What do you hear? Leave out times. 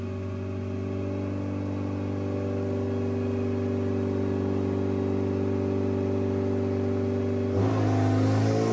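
Hyundai Genesis Coupe 2.0T's turbocharged four-cylinder engine running on a chassis dyno, held at steady revs well above idle.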